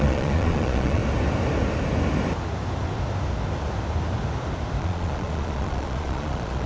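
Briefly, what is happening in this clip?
Waterfall rushing into a rocky gorge.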